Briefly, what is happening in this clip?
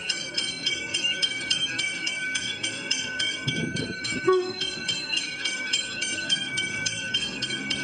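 Railway level crossing bells ringing rapidly and steadily. A V/Line VLocity diesel railcar approaches.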